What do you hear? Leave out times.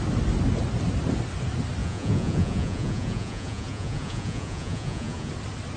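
Steady heavy rain falling.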